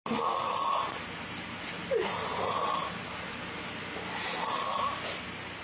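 A drunk young man snoring through his open mouth while asleep on his back: three long snores, about two seconds apart.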